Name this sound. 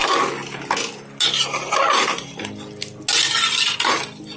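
spatula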